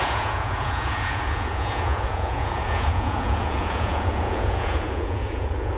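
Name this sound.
airplane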